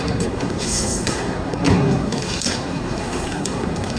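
Small clicks and light knocks of metal parts being handled on a scale-model truck chassis, with a soft knock about two seconds in and a sharp click just after it.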